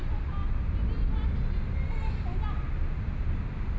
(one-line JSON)
{"title": "FuHua Park, Taipei City - Mother and child", "date": "2014-02-08 14:15:00", "description": "in the Park, Mother and child, Traffic Sound, Motorcycle Sound, Birds singing, Binaural recordings, Zoom H4n+ Soundman OKM II", "latitude": "25.05", "longitude": "121.54", "timezone": "Asia/Taipei"}